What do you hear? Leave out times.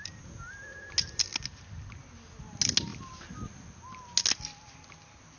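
Sharp clicks as small flakes snap off the edge of a flint piece pressed with a copper-tipped pressure flaker: about eight clicks spread through, several in quick pairs. Birds chirp in the background.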